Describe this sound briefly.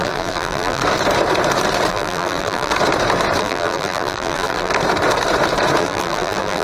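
Hail and heavy rain drumming on a car's roof and windshield, heard from inside the cabin: a loud, dense, steady clatter of countless small hits.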